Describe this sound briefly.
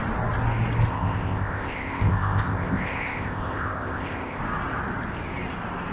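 City street ambience: traffic running steadily, with indistinct voices of passers-by.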